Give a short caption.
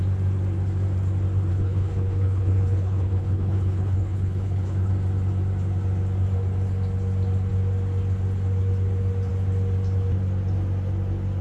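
Steady low machine hum of commercial kitchen equipment at a dosa griddle.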